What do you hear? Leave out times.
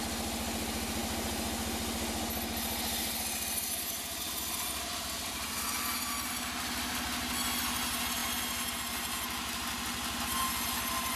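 Band sawmill running with a steady low hum.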